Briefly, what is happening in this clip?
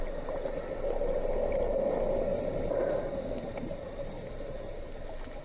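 Underwater sound picked up by a submerged camera.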